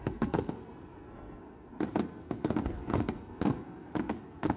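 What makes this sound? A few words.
fireworks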